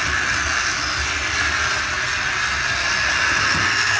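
HO-scale Dreyfuss Hudson streamlined steam locomotive model running along the track, its small electric motor and gears making a steady whir that grows louder toward the end.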